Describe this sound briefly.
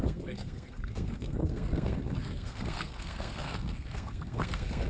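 Wind buffeting the microphone and small waves slapping against a kayak's hull at sea, with a few sharp knocks.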